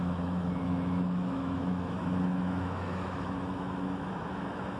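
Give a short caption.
Street traffic.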